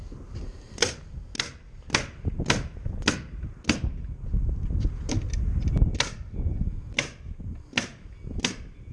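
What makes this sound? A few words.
nail gun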